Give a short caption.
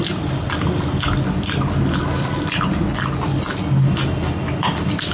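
Close-miked eating sounds: fingers mixing and squishing rice with mashed bhorta on a stainless steel plate, with many short wet clicks of chewing and biting scattered throughout. A steady low hum sits underneath.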